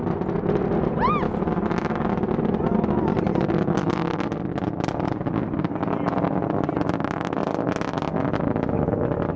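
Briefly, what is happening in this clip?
Antares rocket's first-stage engines heard during ascent: a steady deep rumble with sharp crackling. People's voices are heard too.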